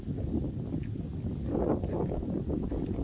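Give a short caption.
Wind buffeting a phone's microphone.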